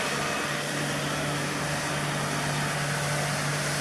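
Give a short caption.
Kubota tractor's diesel engine running steadily under load while pulling a Kubota disc mower that is cutting alfalfa and orchard grass.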